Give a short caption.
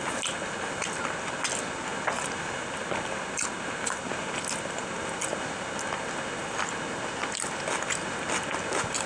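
Close-miked chewing and biting of chicken biryani eaten by hand, with many short, sharp mouth clicks and smacks.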